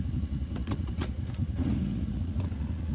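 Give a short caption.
Kawasaki Brute Force 650i ATV's V-twin engine running under load while plowing snow, revving up and easing off several times.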